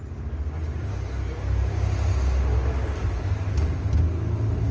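Low rumble of a running engine, getting louder about one and a half seconds in.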